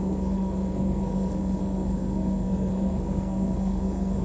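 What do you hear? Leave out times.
Steady low hum with background hiss.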